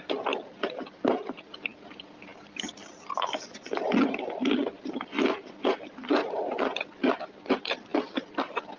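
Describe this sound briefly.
Biting and chewing a breaded chicken nugget.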